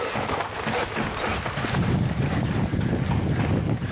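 Metal spur rowels rolled along a horse's side and belly, giving several short high zings in the first second and a half, with wind rumble on the microphone. The rider uses the spur this way to make the mare move off his leg when she gets stuck.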